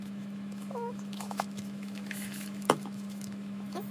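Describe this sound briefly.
Hands handling merchandise packaging: scattered rustles, taps and crinkles of card and plastic.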